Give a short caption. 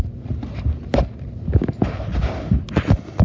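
Irregular soft thumps and rustling from someone moving about over carpet and handling the recording phone.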